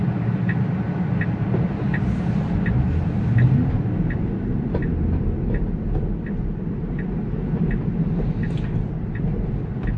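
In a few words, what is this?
turn signal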